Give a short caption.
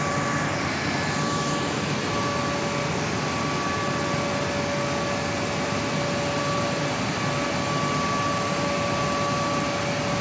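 Dust extraction machine running steadily: a constant rushing air noise with a steady high whine.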